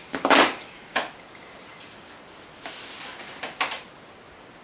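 Handling noise of small tools and objects on a workbench: a sharp knock about half a second in, a lighter knock just after, then a brief rustle and a couple of clicks near the end.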